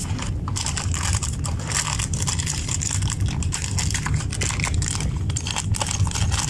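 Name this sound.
plastic bag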